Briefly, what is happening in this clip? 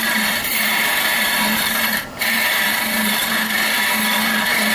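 Elbo hollowing tool cutting inside a spinning hard maple vessel on a lathe.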